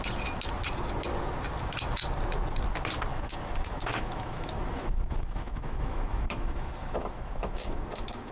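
Hand ratchet clicking in short, irregular runs as it is fitted with a Torx socket and worked on a bolt, over a low rumble.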